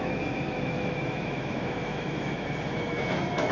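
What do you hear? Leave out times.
Commuter train running, heard from inside the carriage: a steady rumble of wheels on rail with a faint high whine slowly dropping in pitch.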